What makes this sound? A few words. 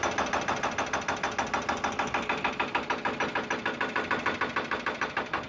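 hydraulic breaker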